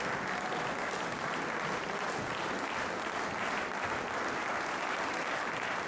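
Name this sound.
applause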